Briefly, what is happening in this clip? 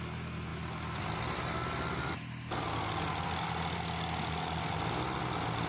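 Belarus tractor's diesel engine labouring hard as it pulls a heavily overloaded trolley, its pitch slowly rising and falling with the load.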